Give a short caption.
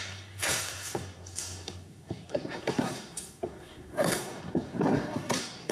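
Hands rubbing and pressing framer's tape down along the back edges of a wooden picture frame: a string of short sharp swishes and light knocks as the frame is handled on the table.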